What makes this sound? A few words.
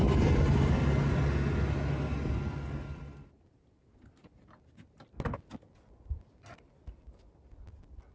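outboard motor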